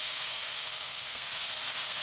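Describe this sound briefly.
Pork belly sizzling as it fries in a hot stainless steel pot, starting abruptly.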